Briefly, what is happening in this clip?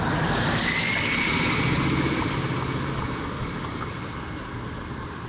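A vehicle passing on a wet road.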